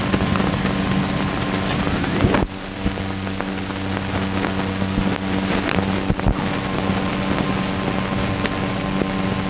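Surface noise of an old optical film soundtrack: steady hiss and low hum with scattered clicks and pops. A sharp click comes about two and a half seconds in, after which the background noise drops a little.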